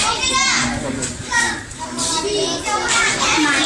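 Children's voices: many kids talking and calling out at once, with high-pitched overlapping chatter.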